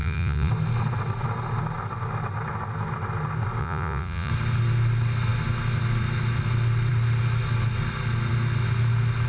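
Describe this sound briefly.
Electric motor and propeller of a battery-powered unmanned aircraft, heard close up from a camera mounted on the plane, running with a steady low drone.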